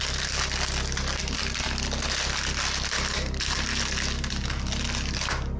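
Packaging crinkling and rustling as it is handled and opened, a dense run of crackles that stops abruptly near the end.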